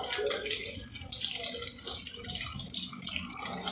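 Hot oil sizzling and crackling steadily in a frying pan as breaded onion rings deep-fry.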